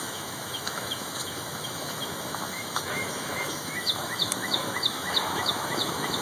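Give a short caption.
Puppies growling while tugging on a rope toy in play.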